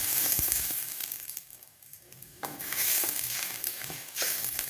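Water poured into a hot stainless-steel wok of sautéed onions, sizzling hard at first and dying down after about a second and a half. Then a wooden spatula stirring and scraping through the onions and water in the wok.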